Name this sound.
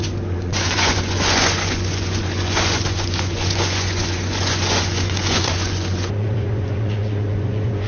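plastic wrap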